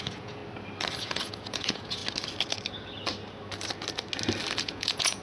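Trading cards and a foil card pack being handled: scattered crinkles and sharp clicks that start about a second in.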